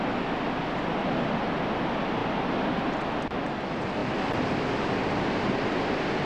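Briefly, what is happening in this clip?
Steady rushing roar of the Vøringsfossen waterfall plunging into its rocky gorge.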